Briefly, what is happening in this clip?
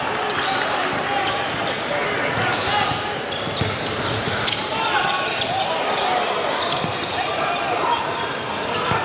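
Gymnasium sound during a basketball game: many voices from players and spectators echoing in the hall, with the thumps of a basketball bouncing on the hardwood court.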